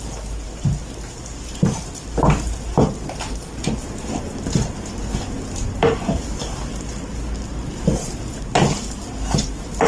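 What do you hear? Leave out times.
Wooden spoon knocking and scraping against a stainless steel saucepan while turning a stiff pounded yam dough.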